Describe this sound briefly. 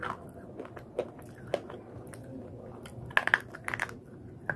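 Slate pencil being bitten and chewed close to the microphone: sharp, irregular crunches of brittle slate, many in quick succession.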